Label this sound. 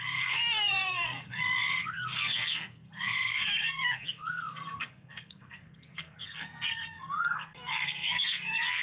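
parrot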